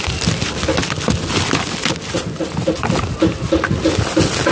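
Plastic bubble-wrap packaging crinkling and crackling with sharp clicks as hands open it. From about three seconds in, a quick run of short pitched notes repeats about four times a second.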